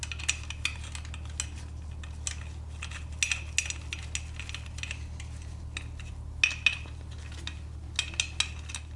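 Light metallic clicks and clinks, irregular with a quick run near the end, as long 8 mm steel bolts are threaded in and snugged down on a GY6 cylinder head by hand and with a small hand tool.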